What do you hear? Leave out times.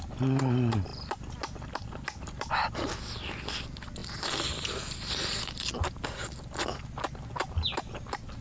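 Close-up eating of a cooked octopus tentacle: many sharp wet lip-smacking and chewing clicks, with sucking noises, broken by a couple of low hums that fall in pitch.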